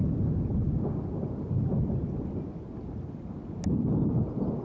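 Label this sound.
thunder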